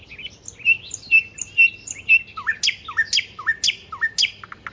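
Birdsong: a bird repeating short high chirps, then from about halfway four louder calls, each sweeping sharply upward.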